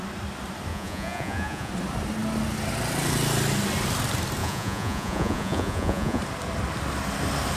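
Road traffic: a steady rumble of engines and tyres, getting louder around three to four seconds in.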